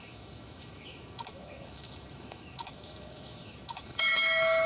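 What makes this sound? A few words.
bell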